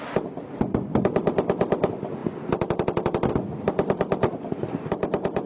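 Belt-fed machine gun fired in short bursts: a burst at the start and a single shot, then four bursts of about a second each at roughly ten rounds a second, with brief pauses between them.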